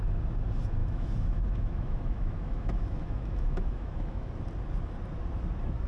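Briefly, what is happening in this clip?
Inside the cabin of a 2023 BMW X1 rolling at low speed.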